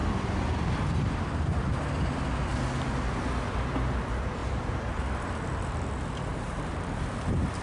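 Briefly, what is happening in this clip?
Steady city street traffic noise: a low rumble of cars and buses on the road.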